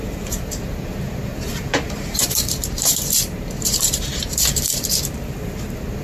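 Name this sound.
fabric handling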